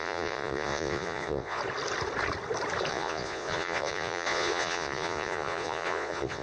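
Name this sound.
water splashing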